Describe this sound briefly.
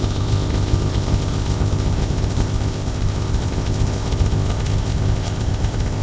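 Fuel-injected Honda Gold Wing 1200 flat-four engine idling steadily.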